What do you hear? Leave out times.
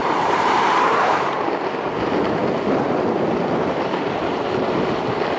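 Skateboard wheels rolling over rough asphalt in a steady rumble, with wind on the microphone.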